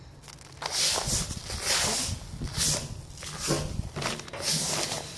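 Dry amaranth seed heads and chaff rustling and crunching as hands scoop, rub and drop them on a plastic tarp, in a string of short swishes starting about a second in.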